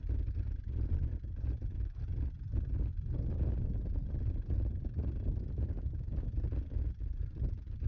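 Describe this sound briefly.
Wind buffeting the microphone of a handlebar-mounted camera on a bike ridden up a dirt trail: a loud, steady low rumble that flutters unevenly, with knocks and rattle from the tyres on the rough track.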